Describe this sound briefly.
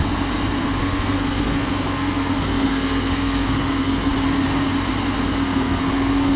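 Caterpillar 330B hydraulic excavator's diesel engine running steadily as the machine works, its pitch dipping slightly and coming back, with scattered faint clicks and squeaks.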